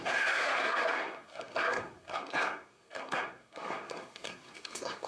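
Cordless drill driving a screw into a wooden board, its motor whine falling in pitch as the screw goes in and tightens. After that, a run of short knocks and clicks of wood and tool.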